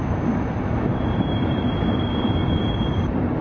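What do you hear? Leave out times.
A Deutsche Bahn long-distance passenger train rolling past along the platform: a steady rumble and rattle of the wheels on the track, with high-pitched wheel squeals held over it that come and go, one after another.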